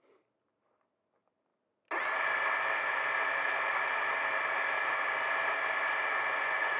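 Small quadcopter's electric motors starting about two seconds in and then holding a steady whine of several tones at idle while it sits on the ground before takeoff.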